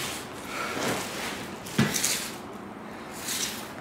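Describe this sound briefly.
A man breathing hard in irregular, snort-like surges.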